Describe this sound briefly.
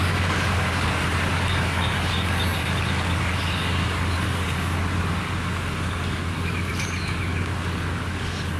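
Toyota Tundra pickup's engine running at low speed as it backs a boat trailer down a concrete launch ramp, a steady low hum. Small birds chirp now and then.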